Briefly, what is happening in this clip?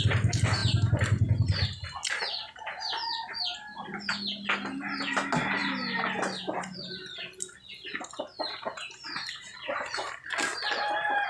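Chickens calling with many short, quick, falling chirps.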